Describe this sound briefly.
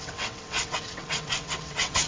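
A soft pastel stick scratching across textured pastel paper in many quick, short, irregular strokes, faint.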